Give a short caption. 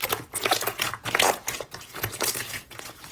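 Handfuls of glossy white slime pressed and stretched by hand, giving irregular sticky clicks and squelches.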